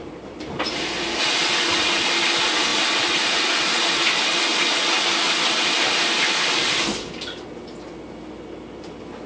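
Kitchen faucet running for about six seconds, starting about a second in, then shut off.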